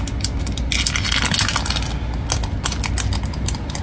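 Small clicks and taps of hard plastic planner tabs being handled and worked off their backing card, with a brief crinkle of plastic packaging about a second in.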